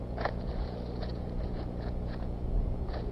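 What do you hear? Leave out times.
Bald eagle working nest material in a snowy nest bowl: several short bouts of crackling and crunching of sticks, grass and snow, over a steady low hum.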